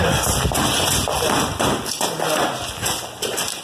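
Footsteps walking briskly on pavement, about two to three steps a second.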